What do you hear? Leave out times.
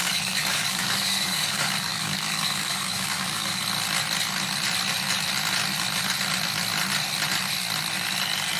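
Harbor Freight 4-1/2 inch 5-amp angle grinder with a new grinding wheel, grinding the head off a steel seat-mounting bolt: a steady loud grinding noise with a high whine.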